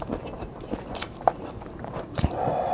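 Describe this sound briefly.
Close-miked eating of instant yakisoba noodles with chopsticks: wet chewing clicks throughout.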